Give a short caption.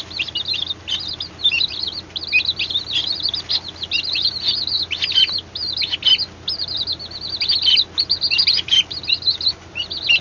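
A brood of baby chicks peeping.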